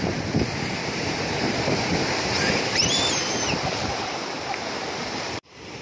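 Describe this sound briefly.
Strong surf breaking and rushing over large rounded rocks in the shallows, with wind buffeting the microphone.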